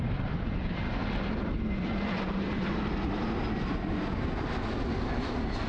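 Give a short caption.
Jet airliner engines passing close by.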